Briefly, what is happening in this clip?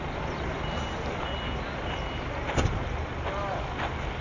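Open-air ambience: a steady low rumble of distant traffic with faint far-off voices calling.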